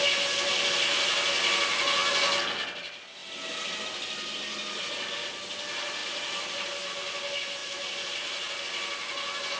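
Water-turbine-driven 52-inch circular saw blade cutting into a log: a steady, harsh sawing sound with a ringing hum. It is loudest for about the first three seconds, then drops briefly and runs on more quietly and evenly.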